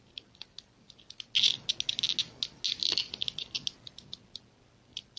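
Quick small clicks and taps of hard plastic as a toy figure is pushed and twisted onto its clear plastic display stand, a fiddly fit. A few scattered clicks, then a dense run of them from about one and a half seconds in, and more near the end.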